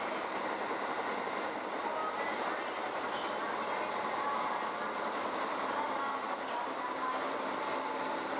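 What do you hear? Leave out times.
Hokuso 7260 series resistance-controlled electric train with TD parallel cardan drive, heard inside the passenger car while running on the line: steady rolling noise of wheels, motors and gearing.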